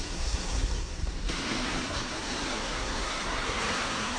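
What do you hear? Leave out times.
Speedboat engines running hard at speed through rough water, over the rush of spray, wind and waves. The engine note holds steady with brief dips in pitch now and then.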